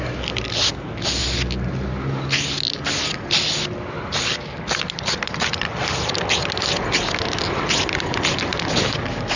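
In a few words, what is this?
spray can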